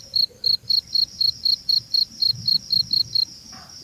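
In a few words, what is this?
cricket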